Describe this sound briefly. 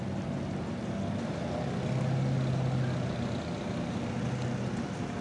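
Engines of lifted mud trucks running and revving as the trucks drive through floodwater and mud.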